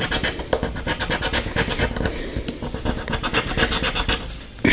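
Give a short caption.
Edge of a plastic casino chip scraping the latex coating off a scratch-off lottery ticket in quick, light back-and-forth strokes.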